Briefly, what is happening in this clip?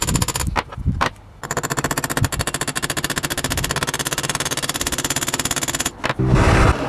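A few sharp metallic clicks and clanks of metal parts being handled.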